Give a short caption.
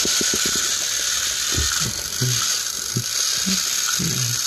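Battery-powered Thomas & Friends toy train engines running against each other on plastic track: small motors whirring with gears and wheels rattling and clicking.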